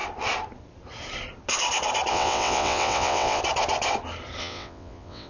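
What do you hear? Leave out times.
A few short puffs of breath.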